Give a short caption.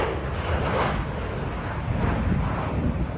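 Twin-engine jet airliners passing low on landing approach, a Boeing 737 among them: a steady rush of jet engine noise.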